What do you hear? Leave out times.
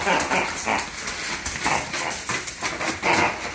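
A beagle shaking and tearing at a wrapped present, with wrapping paper rustling and crinkling throughout.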